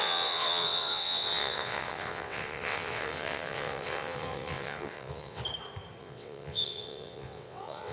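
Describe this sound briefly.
Handball match in a sports hall: a ball bouncing on the court floor again and again, with players' voices calling out, echoing in the large hall.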